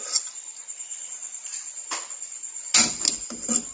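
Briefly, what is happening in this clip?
Metal ladle knocking and scraping in an aluminium pot as curry is ladled into a bowl.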